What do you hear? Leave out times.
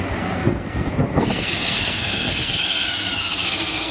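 Automatic log segment saw running, its motor and drive humming steadily.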